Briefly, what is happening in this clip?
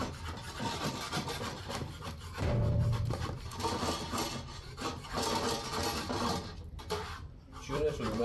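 Repeated rubbing and scraping strokes against a wooden surface.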